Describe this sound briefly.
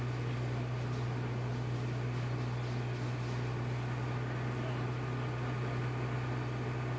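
Steady machine hum, like an engine or motor running at a constant speed, with a strong low tone that does not change.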